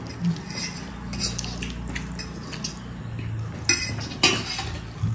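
Cutlery clinking and tapping against plates, a few scattered light clicks with the sharpest pair about three and a half seconds in, over a faint steady low hum.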